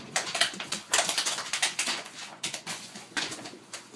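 Wrapping paper crinkling and rustling in quick, irregular bursts as dogs handle a wrapped present.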